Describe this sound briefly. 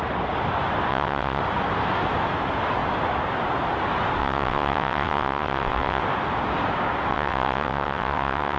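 A steady, even rush of jet aircraft engine noise with no rise or fall in level.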